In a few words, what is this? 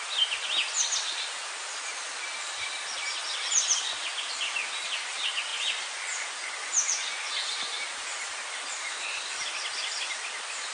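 sparrow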